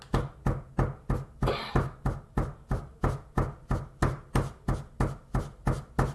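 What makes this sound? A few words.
chewing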